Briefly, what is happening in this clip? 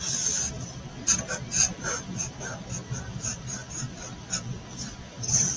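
Felt-tip marker pen scratching on paper on a wooden tabletop, faint.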